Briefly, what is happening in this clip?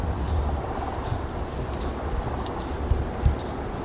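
Steady high-pitched chorus of insects trilling on two pitches, with a few soft low thumps now and then.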